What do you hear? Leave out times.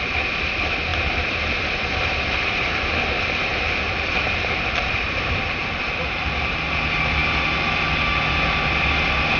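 Small dive boat under way: its motor drones steadily over wind and rushing water.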